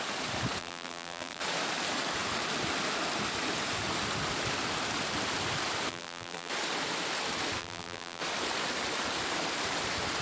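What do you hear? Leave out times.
Steady rushing of a shallow, rocky mountain river flowing over stones.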